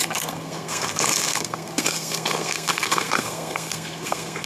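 Crinkling and rustling of MRE plastic packaging being handled and laid on a table, a scatter of short crackles over a faint steady hum.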